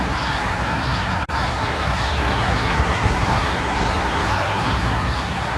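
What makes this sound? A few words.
bird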